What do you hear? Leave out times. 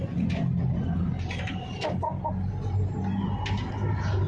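Domestic chickens making scattered short chirps and clucks, with a few sharp clicks mixed in, over a low steady background rumble.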